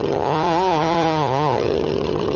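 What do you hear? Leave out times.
Stihl two-stroke chainsaw cutting into an ash trunk. The engine pitch dips under load and recovers, with the throttle revved up and down several times between cuts.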